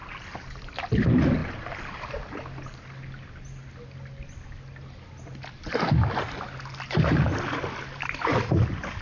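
A small boat being paddled through floodwater: about six splashing paddle strokes at uneven intervals, over a faint steady low hum.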